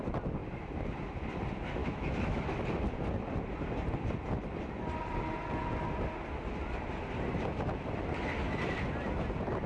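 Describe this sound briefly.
A train running steadily across a steel truss bridge, heard through an open carriage doorway: a constant loud rumble and rattle of wheels on rail. A steady high tone comes and goes a few times.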